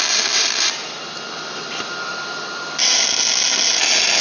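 Wire-feed welding arc on steel square tube, a dense crackling hiss. One weld lasts about a second, then it goes quiet. A second weld strikes about three seconds in and keeps going.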